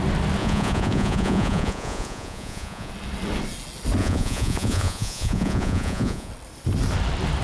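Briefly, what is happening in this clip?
Downhill mountain bike ridden fast on pavement: a deep rumble of tyres and wind.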